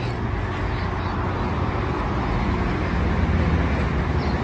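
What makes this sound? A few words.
ambient noise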